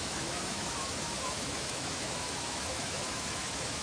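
Steady rushing hiss of water, even and unbroken.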